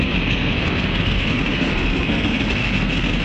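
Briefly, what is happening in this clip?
Freight train of tank cars rolling past, its steel wheels making a steady rail noise with many irregular clicks over the rails.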